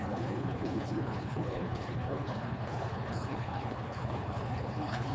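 Room tone in a conference hall: a steady low hum with faint, indistinct voices murmuring in the background.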